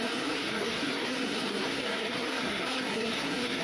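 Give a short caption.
Steady whir of a running fan with a constant hum under it, and a couple of faint ticks.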